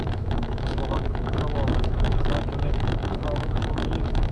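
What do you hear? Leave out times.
A car driving slowly over a rough, broken dirt road, heard from inside the cabin: the engine and tyres give a steady rumble, with frequent sharp knocks and rattles from stones and the suspension.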